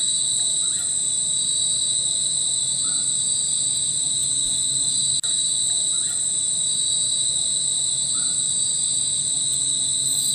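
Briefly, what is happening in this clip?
Chorus of forest insects, crickets among them, keeping up a continuous high-pitched shrill at two pitches.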